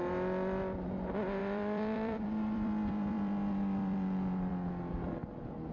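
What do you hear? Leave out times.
Sport motorcycle engine accelerating through the gears on the road. Its pitch climbs and drops sharply at each gear change several times.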